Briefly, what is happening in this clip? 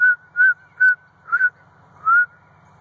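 A person whistling bird-call imitations up close to draw birds in: a run of loud whistled phrases, each an upward slur into a held or quickly repeated note.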